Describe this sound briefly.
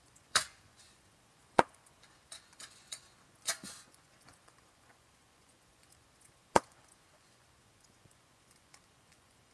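Sharp knocks and clinks of a metal kerosene lantern being handled and set against a wooden plank table. There are about six loud ones spaced well apart, with lighter taps and rustling between them.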